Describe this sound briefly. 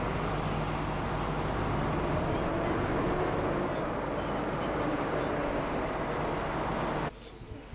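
A motor vehicle's engine running steadily, with the chatter of a walking crowd.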